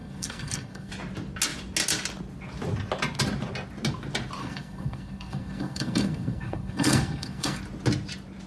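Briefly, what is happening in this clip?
Clicks and light clanks of sheet-steel typewriter-table parts and small screws being handled and fitted together.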